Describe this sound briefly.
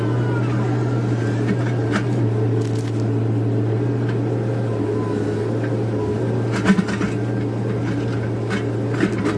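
Komatsu PC130F excavator's diesel engine running steadily under digging load, heard from inside the cab, with a few sharp knocks from the working machine.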